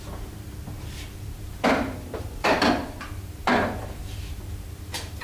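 Four knocks between about one and a half and three and a half seconds in as a Honda HRE370 electric lawnmower is set down on a work table and its attached handle is moved, with one fainter knock a little later.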